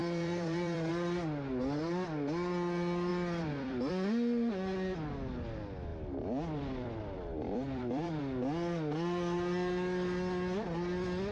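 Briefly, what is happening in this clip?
Motocross dirt bike engine revving up and down over and over.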